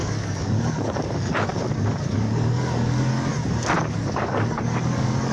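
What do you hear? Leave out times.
ATV engine running while driving along a dirt trail, its note stepping up and down as the throttle changes, over a steady rush of noise.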